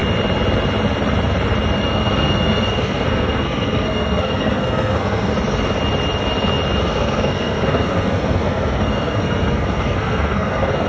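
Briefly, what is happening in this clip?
Rescue helicopter hovering over the sea, its rotor running steadily, with a thin steady high tone over it.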